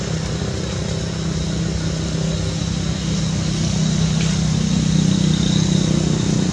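Steady engine drone with a low hum, swelling louder about halfway through and easing slightly near the end.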